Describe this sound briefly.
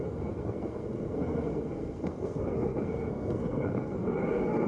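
Water rushing and splashing along a sailing schooner's hull as she moves under sail, with wind buffeting the microphone. A faint steady high whistle runs above it.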